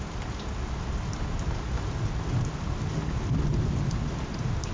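Steady rain falling, an even hiss with a few faint scattered drop ticks.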